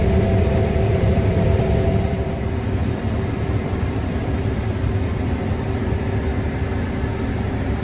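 New Holland combine harvester running while cutting wheat, heard from inside the cab: a steady low rumble with a constant hum, easing slightly a few seconds in.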